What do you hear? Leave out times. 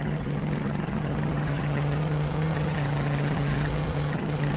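Vehicle engine running steadily under way, heard from on board as a loud, even hum with road and wind noise, its pitch shifting briefly a couple of times.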